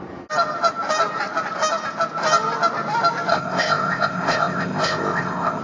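Canada geese honking, a loud, rapid run of overlapping honks that starts abruptly about half a second in.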